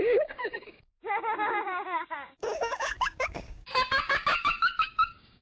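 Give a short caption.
Babies laughing in a string of short clips spliced one after another: bursts of giggles and belly laughs, one with a squeal that falls in pitch. Each clip has a different recording quality, and they change abruptly.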